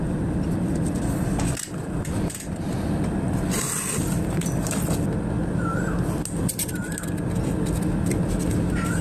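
Light handling noises of small craft parts, plastic wheels, wires and cardboard: scattered clicks and a brief rustle about halfway through, over a steady background hum. A few short chirps come in the second half.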